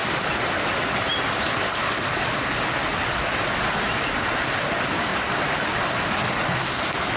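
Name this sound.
outdoor ambience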